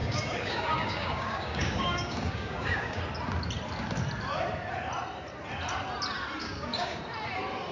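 Basketball game in a gymnasium: the ball dribbling and sharp sneaker and ball sounds on the hardwood floor, mixed with indistinct voices of players and onlookers calling out, echoing in the hall.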